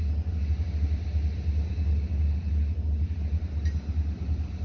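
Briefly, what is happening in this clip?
Freight train rolling across a steel girder railway bridge just overhead: a steady, deep rumble with a few sharp clanks and a short high hiss.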